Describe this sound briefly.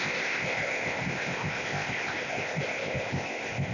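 Steady rushing of a small stream flowing over rocks.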